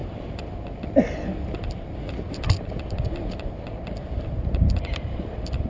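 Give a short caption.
Low rumble of wind and handling noise on a moving GoPro action camera.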